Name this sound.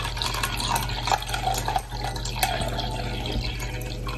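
pouring water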